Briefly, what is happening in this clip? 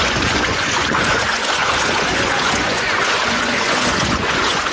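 Shallow bay water lapping and sloshing around someone wading, with a low rumble of wind on the microphone.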